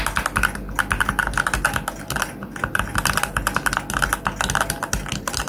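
Fingers rapidly pressing keys on a small 23-key mechanical macropad: a dense, uneven run of key clacks from the switches and keycaps, several a second.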